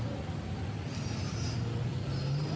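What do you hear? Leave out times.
Street ambience: a steady rumble of road traffic with a low hum, and a few faint high tones from distant vehicle horns.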